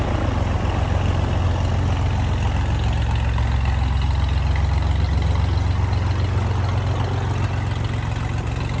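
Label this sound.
aircraft engine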